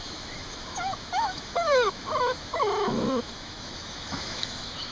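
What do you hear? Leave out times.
Puppy whimpering.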